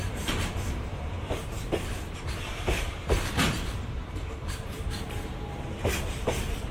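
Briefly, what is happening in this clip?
JR Freight container train's Koki flat wagons rolling past, a steady low rumble of wheels with sharp clacks as the wheels cross rail joints.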